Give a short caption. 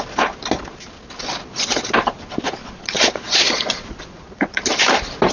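Hand work on small parts at a workbench: irregular scrapes, clicks and crunches.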